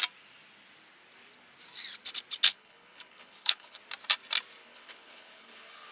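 Sharp clicks and light knocks of a cordless drill being picked up and handled against wooden boards: one click, a quick rattle of clicks about two seconds in, then several more separate clicks. The drill's motor does not run.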